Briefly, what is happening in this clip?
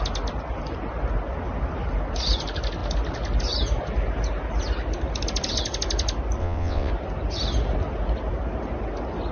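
Small songbirds foraging in a flock, giving scattered high, short chirps and quick rattling twitters, over a faint low steady rumble.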